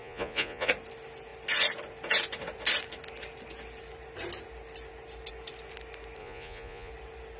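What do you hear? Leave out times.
A screwdriver driving number 6 self-tapping screws by hand into a metal panel. Scattered clicks and scraping come first.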